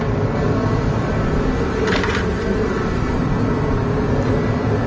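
Steady hum of a blower heater running, with a brief rasp about two seconds in and a sharp click near the end.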